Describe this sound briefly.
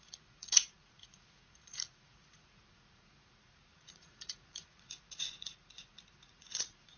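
Small sharp clicks, scrapes and rubs of an Olfa CK-2 stainless steel craft knife being handled: its brass locking wheel turned and the blade slid out of the handle. The clicks come in scattered bunches.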